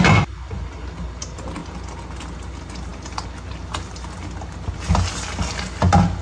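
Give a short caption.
Cooking sounds from a kadai of butter chicken gravy: scattered small clicks and ticks over a low steady background.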